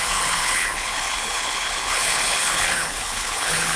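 Electric Control+ motors and gear trains of a LEGO Technic Liebherr R9800 excavator model running as the boom and bucket move, a steady whirring. Over it a low hum starts and stops three times as functions switch on and off.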